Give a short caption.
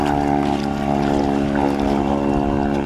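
Small Yamaha outboard motor pushing a canoe, running at a steady cruising speed.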